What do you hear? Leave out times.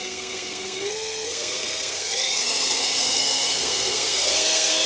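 Electric drill with a 1/16-inch bit boring a small hole, run slowly.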